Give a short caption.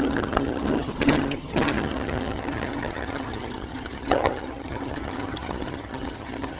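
Mountain bike riding over a dirt trail.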